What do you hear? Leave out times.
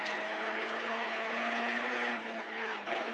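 Rally car engine running hard at high revs, heard from inside the cabin. It holds a steady pitch with a few brief dips.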